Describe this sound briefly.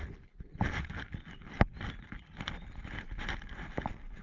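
Crackling and scraping of a person moving over dry forest floor: feet and knees shifting on twigs and leaf litter, and clothing and gear brushing against the body-worn camera, in uneven bursts.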